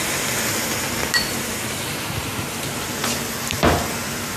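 Chicken breasts sizzling softly in melted garlic butter in a non-stick frying pan. There is a sharp, briefly ringing clink about a second in and two short knocks near the end.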